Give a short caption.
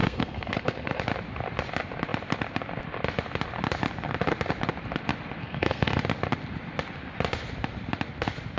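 Fireworks barrage.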